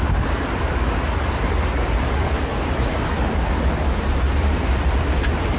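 Steady low vehicle rumble, even throughout, with a few faint clicks.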